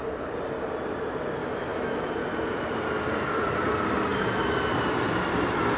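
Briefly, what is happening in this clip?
NorrTåg X62 electric multiple unit (Stadler FLIRT) pulling into a station and slowing to a stop.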